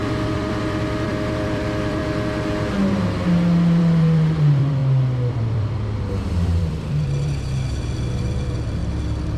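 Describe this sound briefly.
Grain vacuum running as its intake tube works in soybeans, a steady rushing drone with held tones.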